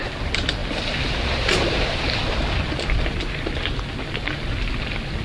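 Mountain bike riding along a dirt and gravel trail: a steady low rumble with scattered clicks and rattles.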